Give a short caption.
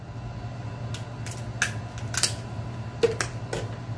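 Close-miked eating sounds from a man chewing crab: a string of short, sharp mouth smacks and clicks, about nine in all, over a steady low hum.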